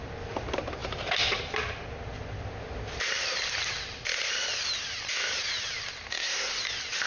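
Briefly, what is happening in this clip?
Power tool run on fasteners in short spells.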